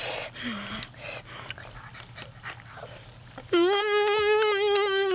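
A few short noisy rustles and squelches. Then, about three and a half seconds in, a boy lets out a long, loud, held 'oooh' through pursed lips.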